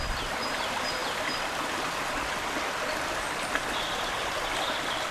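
Steady rush of running water, like a stream, with a few faint high chirps over it.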